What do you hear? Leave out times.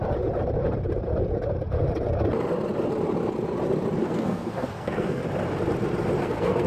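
Ride-on lawn tractor's engine running as it pushes snow with a front-mounted plow blade.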